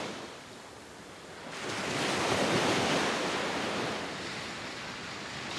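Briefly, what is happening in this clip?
Small waves breaking and washing up on a sandy beach, the surf rising and falling a few times.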